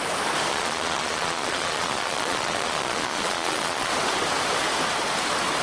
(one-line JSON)
{"title": "柳川, West Dist., Taichung City - Flow sound", "date": "2016-09-06 14:55:00", "description": "The sound of the river, Flow sound\nZoom H2n MS+XY", "latitude": "24.14", "longitude": "120.67", "altitude": "77", "timezone": "Asia/Taipei"}